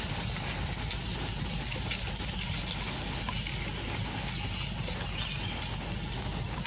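Outdoor ambience over a steady low hum: faint short high chirps recurring about once a second, and scattered light clicks, one sharper click near the end.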